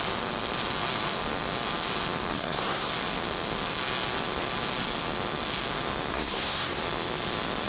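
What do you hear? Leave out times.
MIG welding arc running steadily as the wire feeds into a horizontal V-groove, laying the first of a two-pass fill.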